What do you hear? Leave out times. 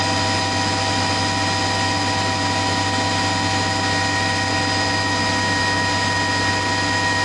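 A steady mechanical drone with several constant tones layered over a strong low hum, unchanging throughout.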